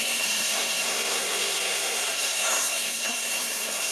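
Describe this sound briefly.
Gyroscopic inertial thruster running with its gyros spinning.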